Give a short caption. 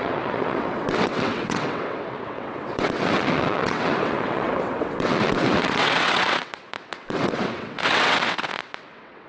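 Copenhagen Silver consumer fireworks battery firing: sharp bangs in quick succession as its shots launch and burst.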